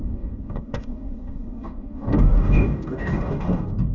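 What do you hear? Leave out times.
Inside a lift: a few sharp clicks.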